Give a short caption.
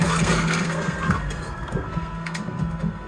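A glass display case shatters.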